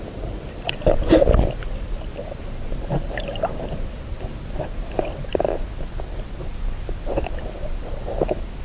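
Muffled underwater sound picked up by an action camera inside its waterproof housing: irregular low gurgles and knocks of moving water, loudest about half a second in.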